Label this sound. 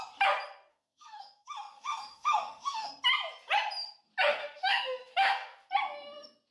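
dog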